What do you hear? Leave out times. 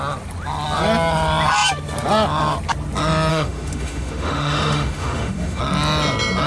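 White domestic geese honking again and again, several calls following close on one another.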